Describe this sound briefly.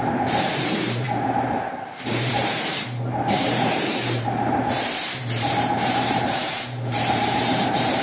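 Paint spray gun hissing as paint is sprayed onto doors, switching on and off in short runs as the trigger is pulled and released for each pass.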